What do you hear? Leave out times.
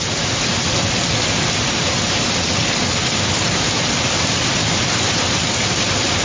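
Heavy rain falling steadily in a downpour, a dense, even wash of sound with no letup.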